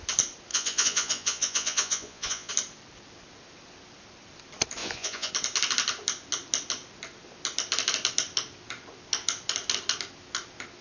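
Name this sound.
walker wagon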